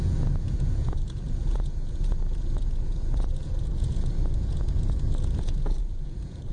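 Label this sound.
car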